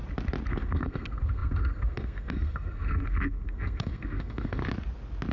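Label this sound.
fireworks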